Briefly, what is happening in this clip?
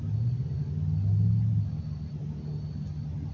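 Low rumble of distant road traffic, swelling and fading as vehicles pass.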